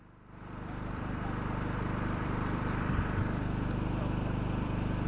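Engines of a pack of enduro motorcycles running at the start line, a steady, dense engine drone that swells up over the first second and then holds.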